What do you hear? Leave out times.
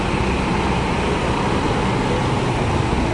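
Ashok Leyland tipper truck driving past through floodwater: its diesel engine runs under the rush and splash of water thrown up by its wheels. The sound swells slightly as the truck goes by.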